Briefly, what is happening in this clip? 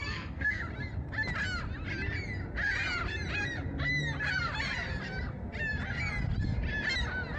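A flock of Canada geese honking, many calls overlapping without a break.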